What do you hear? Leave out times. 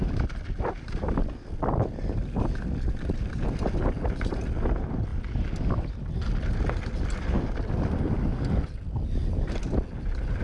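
Scott Voltage 720 mountain bike running fast down a dry, rocky dirt trail: heavy wind rumble on the camera microphone, with tyres on loose dirt and gravel and frequent knocks and rattles from the bike over bumps.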